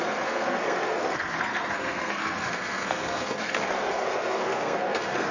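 Skateboard wheels rolling over concrete, a steady rolling noise without a break.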